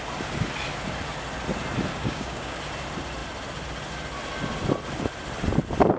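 Freight train hopper cars rolling slowly past: a steady rumble of wheels on rail with scattered clanks, and a cluster of louder knocks about six seconds in.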